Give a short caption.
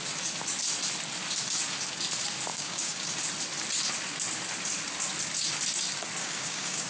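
Steady rain, with many drops pattering densely and evenly.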